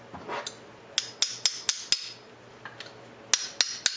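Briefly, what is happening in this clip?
Small steel hammer tapping a hinge pin on a 1971 Chevy C10 door hinge, metal on metal.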